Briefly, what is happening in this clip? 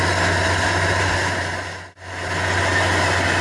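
John Deere 9RT 520 track tractor's diesel engine running steadily under load while it pulls a chisel plow, a constant low drone.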